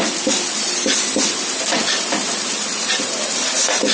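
Marker pen writing on a whiteboard: faint, irregular taps and short strokes of the felt tip as a word is written.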